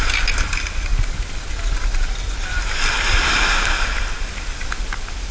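Wind rumbling on a body-worn action camera's microphone, with small waves washing up on a sandy beach; a wash of surf swells about halfway through.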